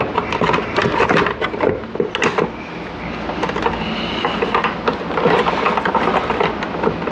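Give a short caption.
Plastic housing parts of a Viking 720 canister vacuum being fitted together by hand: irregular clicks, knocks and rattles as the pieces snap into place.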